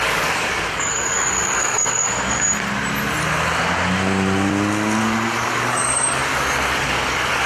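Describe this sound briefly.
Street traffic: cars driving past close by and a T8M-300 tram rolling past on its tracks.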